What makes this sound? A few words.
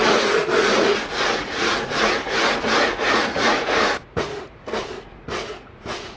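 wood sanding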